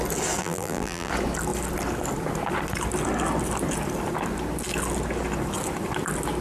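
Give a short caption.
Close-miked chewing and mouth sounds of a man eating fried Spam with rice and stir-fried kimchi.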